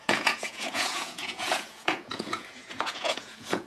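A cardboard perfume box being opened by hand, with a string of sharp clicks, scrapes and paper rustling as the box and its card insert are handled.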